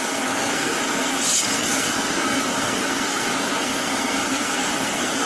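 Steady, even whooshing noise with a faint low hum in a home kitchen while a pot cooks on the stove, with no clinks or knocks.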